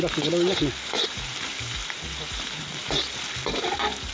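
Metal spatula stirring and scraping chopped aromatics frying in oil in a wok, over a steady sizzle, with a few sharper scrapes against the pan.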